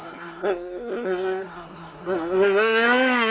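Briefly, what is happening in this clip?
Single-seater race car's engine revving hard, its pitch climbing and dropping again and again as the car brakes for the cone chicanes and accelerates out of them.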